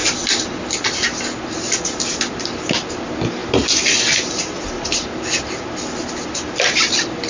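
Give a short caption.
Trading cards being handled and slid across a tabletop: faint rustles and light clicks.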